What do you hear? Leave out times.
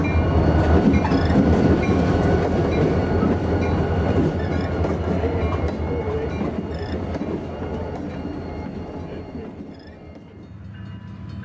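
CSX freight locomotives, EMD GP40-2 diesels, rumble past slowly with wheels clicking over the rails.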